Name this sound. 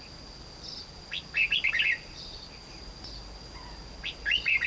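bulbul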